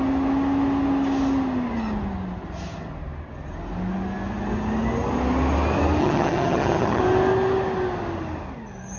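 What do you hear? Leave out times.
Mack LR natural-gas garbage truck with a Heil Sierra front-loader body and Curotto Can arm. The engine runs at a raised, steady speed while the hydraulic arm works.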